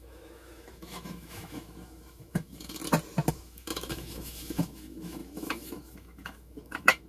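Stainless-steel nesting pots being handled while a black elastic strap is pulled around the stack: rubbing and scraping with several sharp clicks and knocks, the loudest near the end.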